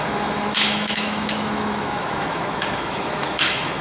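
Click-type ratcheting torque wrench, set to 20 ft-lb, tightening the cam gear bolts of a timing set. A few sharp metallic clicks: one about three-quarters of a second in, a quick pair just after a second, and another near the end.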